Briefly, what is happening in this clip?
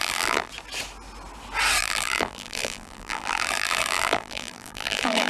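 A scoring stylus drawn again and again through cardstock along the grooves of a scoring board.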